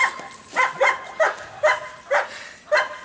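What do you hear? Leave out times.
German Shepherd barking for a jute bite tug in bite-work training.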